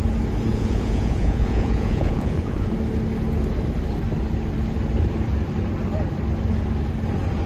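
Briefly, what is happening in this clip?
Waterfront outdoor ambience: a steady low rumble.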